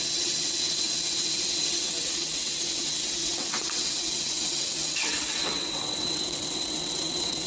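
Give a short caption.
Extrusion blow molding machine with six die heads running: a steady mechanical hum and hiss with a constant high whine.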